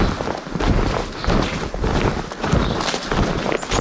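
Footsteps of a person walking at an ordinary pace, about two steps a second.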